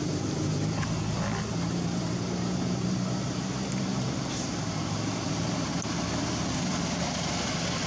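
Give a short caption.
Steady low hum of a motor vehicle engine.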